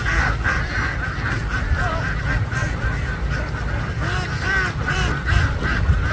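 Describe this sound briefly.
A large flock of domestic ducks quacking together: a dense, unbroken chatter of many overlapping calls. A low rumble runs underneath.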